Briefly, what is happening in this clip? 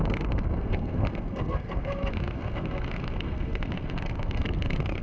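Wind buffeting the microphone of a camera mounted on a cyclocross bike as it rides over bumpy grass, with a constant clatter and rattle of the bike jolting over the rough ground.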